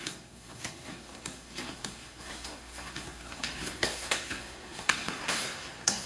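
Footsteps walking through a room, heard as irregular soft taps with faint rustling, growing louder and sharper over the last three seconds.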